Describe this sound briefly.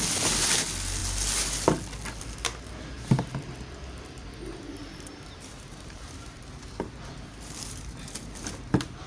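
Plastic packaging crinkling and rustling as a boxed hair dryer and its cord are unwrapped by hand, with scattered clicks and knocks from the cardboard box.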